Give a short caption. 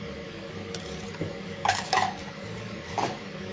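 Wooden hand-crank coffee mill: a few clicks and rattles as the mill is handled.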